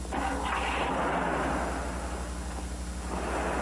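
A sharp knock, then a car driving off with a rush of engine and tyre noise that swells and fades, and a second, weaker rush near the end.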